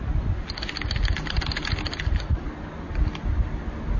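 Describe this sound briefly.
Hard plastic toy dump truck parts clicking and clattering as they are handled and fitted together.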